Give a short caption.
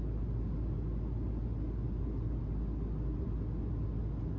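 Steady cabin noise inside a Boeing 737-700: engine and airflow rumble heard from a window seat.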